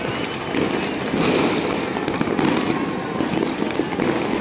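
Many fireworks and firecrackers going off at once across a city: a dense, continuous crackle and rumble with frequent sharper bangs scattered throughout.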